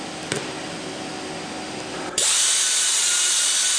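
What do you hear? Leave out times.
Hand-held air-powered rotary tool cutting and grinding away rubber around a damaged area of a large off-the-road tyre, opening the injury out to prepare it for a vulcanized repair. It gives a steady whine with a rhythmic pulsing as it bites.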